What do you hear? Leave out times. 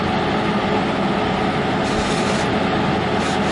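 A steady machine hum, like a small fan or motor running, with a few short soft hisses.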